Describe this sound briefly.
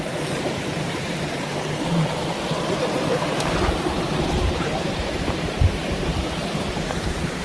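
Steady rushing of a mountain stream.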